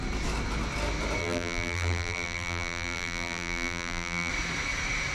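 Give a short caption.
Steady low rumble with a constant high-pitched whine, the hum of machinery or ventilation running.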